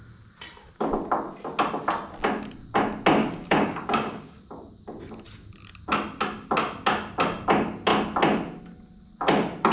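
Hand hammer tapping on the steel blade guide roller assembly of a Wood-Mizer LT35 bandsaw mill, striking it forward to reset the loose guide roller. Sharp strikes come in several bursts of two or three a second with short pauses between.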